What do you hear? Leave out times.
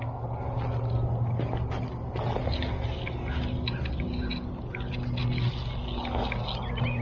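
Outdoor ambience: a steady low hum with light rustling and scattered crunches of footsteps on wood-chip mulch.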